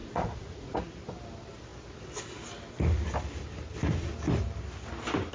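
Handling knocks from a Sizzix die-cutting machine set-up: a cutting die and hard cutting pads being moved and set down on the machine's platform, giving about six sharp knocks and clicks. The heaviest, a dull thud, comes about two and a half seconds in.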